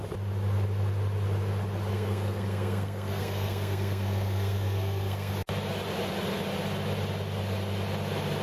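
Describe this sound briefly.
Outboard motor driving a fast motorboat: a loud, steady engine drone over rushing water from the wake and wind on the microphone.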